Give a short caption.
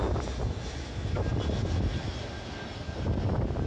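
Airbus A321 airliner's jet engines rumbling low as it passes overhead on final approach with its landing gear down. The rumble swells and fades unevenly.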